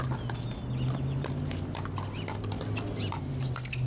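Pickleball paddles striking a plastic ball in a rally: a quick, irregular series of sharp, hollow pops, several a second, over a steady low hum.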